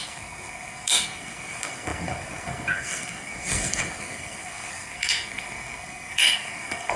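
Folding knives being handled and set down: a few sharp clicks and taps a second or more apart, two of them louder, with soft handling noise between.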